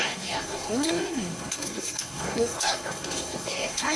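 Close-up eating sounds: chewing a mouthful of stir-fried beef intestine (gopchang) with bean sprouts, with scattered wet clicks and smacks. A short rising-then-falling hummed 'mmm' comes about a second in, over a steady sizzling hiss.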